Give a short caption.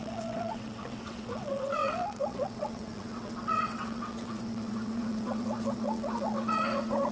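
A mixed flock of hens clucking while they feed on a raw fish carcass.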